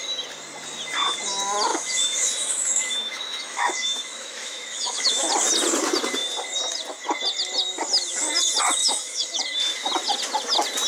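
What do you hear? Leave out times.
Small chicks peeping over and over while hens cluck as they feed.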